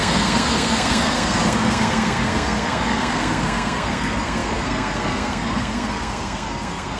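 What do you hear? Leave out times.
Road traffic on a city street.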